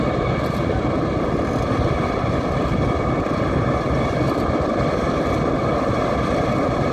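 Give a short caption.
Grumman F8F-2P Bearcat's Pratt & Whitney R-2800 radial engine running at taxi power, a steady low rumble with its propeller turning.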